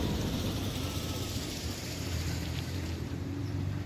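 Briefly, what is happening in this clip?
Small outboard motor on an inflatable boat running on a fast, flooded river, its pitch shifting as the boat manoeuvres.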